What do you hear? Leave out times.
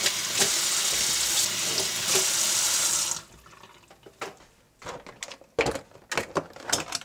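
Kitchen tap running into a stainless steel sink as food is rinsed under the stream, in three long stretches. Between them the tap is off and there are scattered knocks and handling noises of dishes and food.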